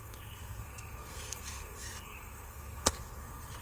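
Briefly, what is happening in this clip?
A cloth wiping and rubbing around the frame of a wet window screen.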